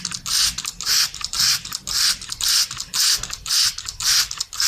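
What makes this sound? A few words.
spray bottle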